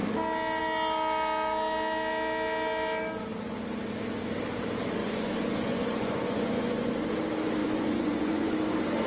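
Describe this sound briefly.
Sound-equipped model EMD GP diesel locomotives working upgrade: a steady pulsing engine sound that grows louder as the train approaches.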